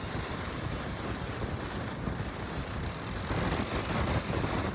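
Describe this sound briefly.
Kubota M6040SU tractor's four-cylinder diesel engine running under load as it drags a disc plough through deep mud, over a steady high-pitched hiss.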